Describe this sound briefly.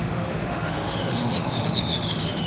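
Birds chirping outdoors.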